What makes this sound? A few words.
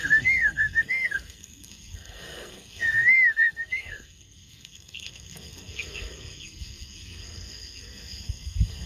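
whistling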